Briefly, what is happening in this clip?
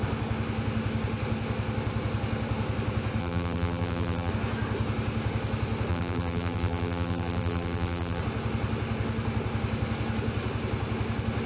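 Band sawmill running with a steady, unchanging drone, its blade cutting albasia (sengon) timber.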